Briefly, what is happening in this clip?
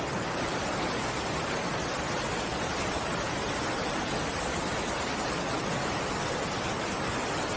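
Steady heavy rain: a loud, even hiss that never changes.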